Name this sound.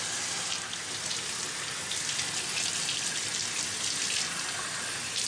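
water tap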